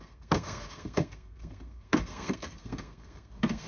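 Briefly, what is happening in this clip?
Corrugated cardboard crackling and scraping as slits are cut into the top of a box and the flaps are bent inward by hand.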